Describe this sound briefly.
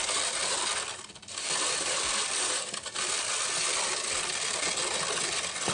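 Hand-cranked grinder of a plastic McDonald's Hamburger Maker toy being turned, grinding Rice Krispies with peanut butter and chocolate milk powder into a patty mix. The grinding is loud and continuous.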